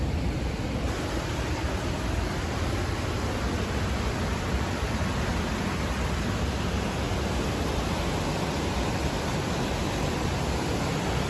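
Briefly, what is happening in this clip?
Steady rush of white water pouring through a dam's floodgates and churning in the river below.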